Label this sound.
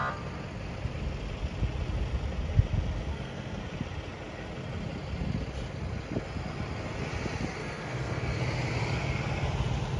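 vehicle horn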